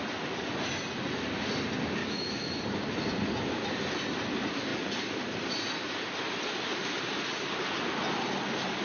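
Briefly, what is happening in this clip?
Freight train of tank cars and covered hoppers rolling past close by: a steady rumble and rattle of steel wheels on rail, with scattered clicks and knocks.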